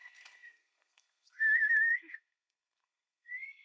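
A person whistling three notes: a short steady note, a louder note with a wavering pitch about two seconds in, then a short rising note near the end.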